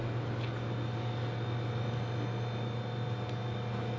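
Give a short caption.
Steady mechanical hum with a strong low drone and several constant tones above it, like a ventilation or refrigeration unit running. A few faint light clicks sound over it.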